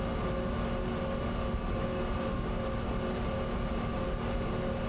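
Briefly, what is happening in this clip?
Daimler Ferret Scout Mk.1/2 armoured car driving on a paved road, its Rolls-Royce B60 six-cylinder petrol engine running at a steady speed.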